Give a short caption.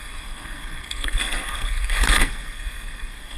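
Rowing boat under way at a steady stroke rate.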